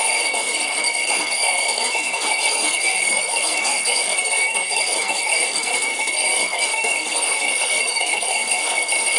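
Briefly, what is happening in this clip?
A dense, unbroken mass of tiny clinks and tinkles from a great many glass drinking-bird (dipping-bird) toys bobbing at once, with a few steady high ringing pitches running through it.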